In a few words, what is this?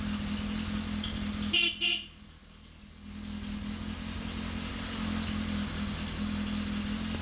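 motorcycle engine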